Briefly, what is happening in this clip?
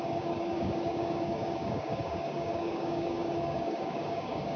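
Steady drone of a fishing vessel's engines and deck machinery.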